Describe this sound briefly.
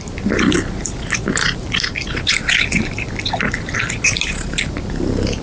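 A cat chewing and crunching crisp treats: rapid, irregular crunches and smacks.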